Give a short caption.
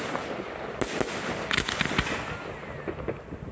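Fireworks fired without mortar shells: rapid sharp bangs over crackling.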